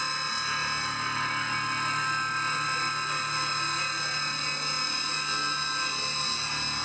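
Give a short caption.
Loud, steady drone of amplified electric guitar noise through effects: a dense, machine-like whine of many held high tones over a low hum, unchanging throughout.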